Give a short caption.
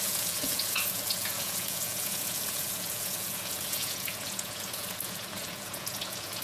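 Rice-paper spring rolls deep-frying in a wok of hot oil: a steady sizzle with scattered sharp pops.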